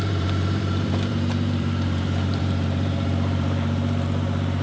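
Kawasaki UTV engine running steadily under load as the vehicle tows a wooden shed across wet pasture, a constant low drone that holds one pitch without revving.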